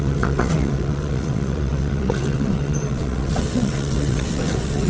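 Steady low hum of a restaurant room, with a few faint clicks of tableware.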